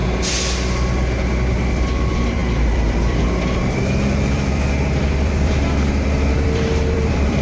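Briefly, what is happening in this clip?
Cabin sound of a DAF SB120 Wright Cadet single-deck bus under way: a steady engine and road rumble.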